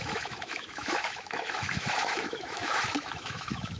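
Feet and hands splashing irregularly through shallow muddy water and soft mud, while someone wades and gropes for fish by hand.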